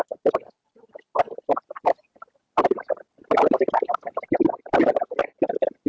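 Muffled, unintelligible talking in short broken bursts, heavier in the second half.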